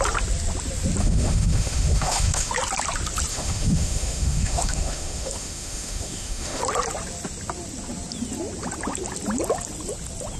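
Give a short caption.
Pond water sloshing and splashing in uneven bursts around a floating plastic-bottle fish trap as a hooked fish drags it through the water.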